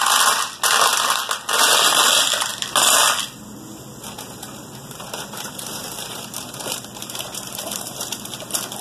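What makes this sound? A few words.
packaging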